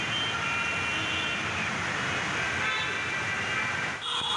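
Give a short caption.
Traffic churning through flood water: engines and the hiss and splash of water, with vehicle horns sounding in short honks at different pitches.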